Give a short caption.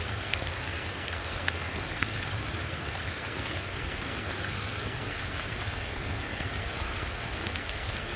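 Light rain falling steadily: a faint, even patter with scattered soft drop ticks.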